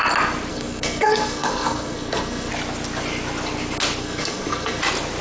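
A bowl set down on a tiled floor with a sharp clink about a third of half a second in, then a few more clinks and lighter clicks as a giant schnauzer eats fruit salad from it, its muzzle knocking against the bowl.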